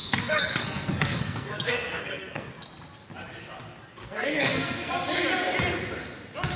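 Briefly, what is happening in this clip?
Basketball dribbled on a hardwood gym floor during play, repeated bounces echoing in a large hall, with players' voices calling out over it.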